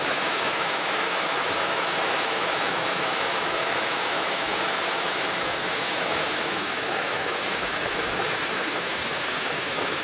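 Oxy-fuel cutting torch on a pipe-beveling carriage hissing steadily as it cuts through the steel wall of a 30-inch pipe. Near the end the hiss swells much louder.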